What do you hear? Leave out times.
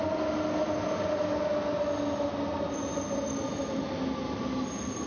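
Rhaetian Railway train of red coaches rolling slowly along a station platform.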